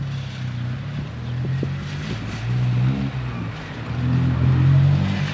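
Cars accelerating over a railway level crossing, passing one after another. The engines are loudest about two and a half seconds in and again around four and a half seconds in.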